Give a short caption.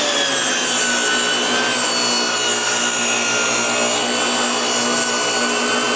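Portable jobsite table saw ripping a board lengthwise, its motor running with a steady whine.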